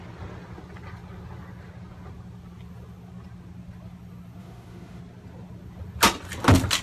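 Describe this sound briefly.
A katana slicing through a plastic water bottle.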